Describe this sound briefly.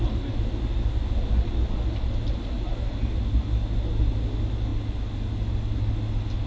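Steady low outdoor rumble with a faint high steady hum above it, unchanging throughout.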